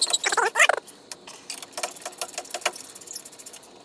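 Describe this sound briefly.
Ratchet wrench clicking quickly as the brake caliper bolts are tightened.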